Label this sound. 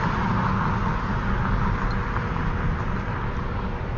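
vehicle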